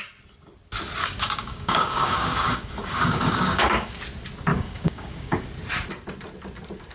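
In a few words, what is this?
cordless drill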